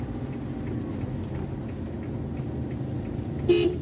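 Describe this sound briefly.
Car driving on wet streets in rain, heard from inside the cabin: a steady low rumble of engine and tyres.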